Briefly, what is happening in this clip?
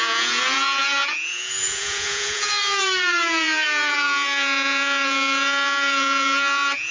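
Dremel rotary tool with a cutting disc running through a hard plastic boat hull, a high whine that sags in pitch each time the disc bites into the plastic and climbs back when it runs free, several times over. The disc is melting its way through the plastic more than cutting it.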